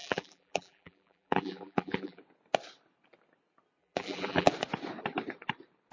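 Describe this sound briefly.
Aerial fireworks going off.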